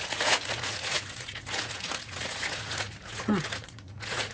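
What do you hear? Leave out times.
Clear plastic sweet packet crinkling and rustling as it is handled.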